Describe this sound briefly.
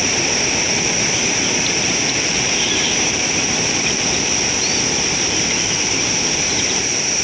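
Natural bush ambience: a steady high-pitched insect chorus over a constant low rushing hiss, with a few faint short chirps scattered through.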